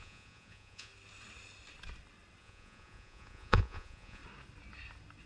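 Ski gear being handled, with faint rustling and a few small clicks, and one sharp, loud knock about three and a half seconds in, like a ski or pole striking something hard.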